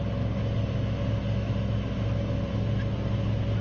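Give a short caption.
A small engine running steadily at a constant speed, with an even hum.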